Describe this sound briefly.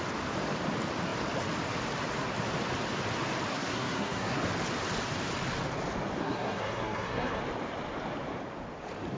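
Whitewater rapids of a mountain river rushing steadily, heard from water level among kayaks.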